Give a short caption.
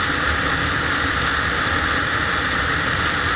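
SYM Joymax GTS 250 Evo scooter's single-cylinder engine running at a steady cruise, mixed with constant wind rush and road noise. The sound holds even throughout, with no change in speed.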